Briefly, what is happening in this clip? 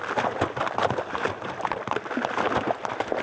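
Horses wading across a shallow, icy creek: many quick, irregular splashes and hoof knocks on the stony bed.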